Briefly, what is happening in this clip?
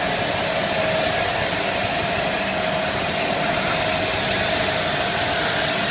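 Double-sided PE extrusion laminating machine running steadily: an even mechanical hiss and hum with a steady, slightly wavering mid-pitched whine over it.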